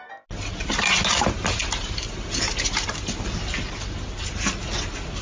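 Sharp clattering and clicking of hard objects, loudest in a burst about a second in, then scattered clicks over a low steady hum.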